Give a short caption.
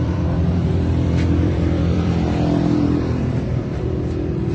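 Road traffic: a steady engine rumble with vehicles passing by.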